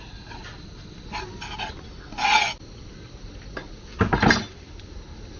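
A kitchen knife scraping across a wooden chopping board, pushing chopped okra off into a pot of soup. There are two short, loud scrapes about two seconds apart.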